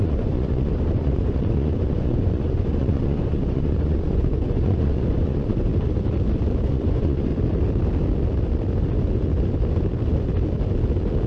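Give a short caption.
Helicopter in flight: a loud, steady engine and rotor noise that does not change.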